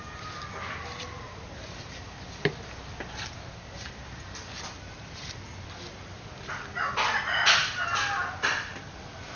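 Chickens clucking and a rooster crowing in the background, loudest in a burst from about seven to nine seconds in. There is one sharp knock of the knife on the wooden chopping block a little under three seconds in.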